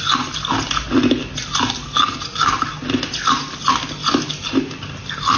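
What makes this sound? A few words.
ice chewing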